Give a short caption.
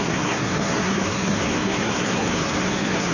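Many two-stroke Vespa scooters idling together in a loud, steady din, with no single engine standing out.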